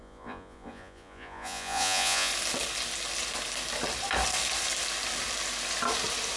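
Chopped onion dropping into hot oil in a frying pan and starting to sizzle about one and a half seconds in, then a steady sizzle. A few sharp taps and scrapes of a knife pushing the onion off a wooden chopping board come over it.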